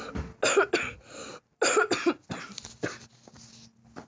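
A person coughing several times in short, loud bursts, some in quick pairs.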